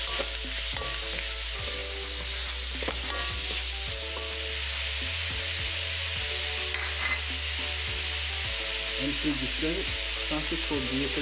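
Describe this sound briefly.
Chopped vegetables sizzling in oil in a non-stick wok while a wooden spatula stirs and scrapes them, with a few sharp taps of the spatula against the pan.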